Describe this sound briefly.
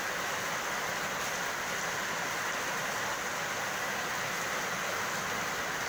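Heavy rain pouring steadily, a dense even hiss.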